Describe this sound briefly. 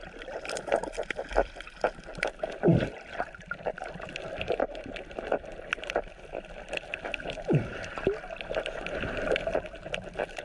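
Underwater sound picked up by a submerged camera.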